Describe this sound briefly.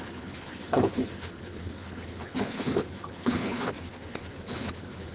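Scattered clicks, knocks and rattles of tools and metal and plastic parts being handled on a workbench as a Stanley circular saw is taken apart, with a cordless drill-driver used on its screws.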